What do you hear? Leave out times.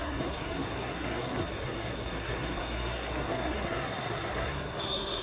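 Bus cabin alarm beeping over the bus's running and road noise.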